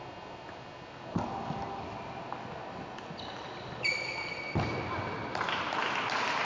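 Sharp clicks of a table-tennis ball being struck and bouncing: one loud click about one and a half seconds in and another about four and a half seconds in, with a brief high squeak just before the second. This is followed by a noisy stretch of quick clicks that cuts off suddenly.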